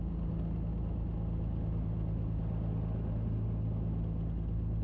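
Beechcraft A36 Bonanza's big-bore Continental six-cylinder engine idling steadily after start, heard from inside the cabin.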